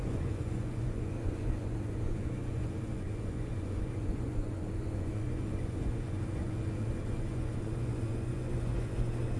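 Honda CBR600's inline-four engine running at steady cruising revs, its pitch unchanged throughout, under a constant rush of wind on the helmet-mounted microphone.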